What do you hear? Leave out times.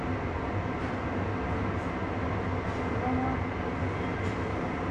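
Steady, loud machine hum and rumble with several fixed tones, the running equipment of a commercial kitchen.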